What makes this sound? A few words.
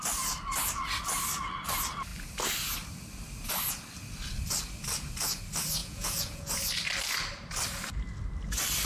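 spray can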